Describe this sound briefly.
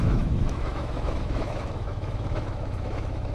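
Yamaha FZS V3's single-cylinder engine running steadily at low speed on a rough gravel track, with a constant low drone and tyre and road noise over it.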